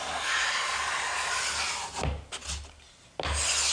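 Replaceable-blade Japanese hand plane (kanna) drawn along the edge of a board, taking a shaving. There is one long stroke of about two seconds, a knock, then a second, shorter stroke near the end. The blade, just set slightly further out, now cuts cleanly.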